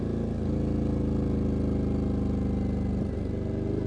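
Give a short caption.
Suzuki V-Strom 1000's 90-degree V-twin running through an LCI Parts Twin End carbon aftermarket exhaust. Its pitch dips and settles again several times.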